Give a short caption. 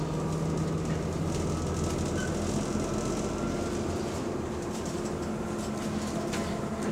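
Bus engine, drivetrain and cooling fan running as the bus drives, heard from a passenger seat in the saloon.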